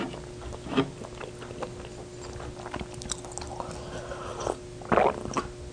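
A person chewing a mouthful of carne asada fries close to the microphone, with scattered small wet mouth clicks. About four seconds in comes a sip of water from a glass, followed by a few louder mouth sounds.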